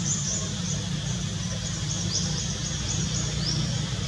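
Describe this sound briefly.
Forest ambience: a steady, high-pitched, densely pulsing insect chorus over a low rumble, with a few faint bird chirps.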